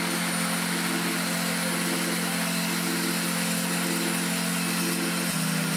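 A compact electric circular saw running steadily while cutting through an MDF panel. Its tone shifts slightly about five seconds in.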